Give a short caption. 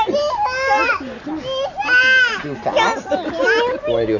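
Young children squealing and laughing in a string of excited, high-pitched vocal bursts while a toddler is swung up in the air.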